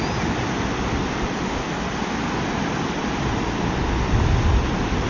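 Shallow sea surf washing and rushing around a GoPro held at water level, with wind buffeting the microphone. A low rumble swells about three and a half seconds in as a wave passes.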